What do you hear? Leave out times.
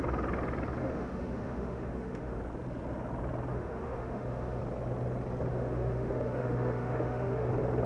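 Four-bladed news helicopter flying overhead, its rotor and engine giving a steady drone.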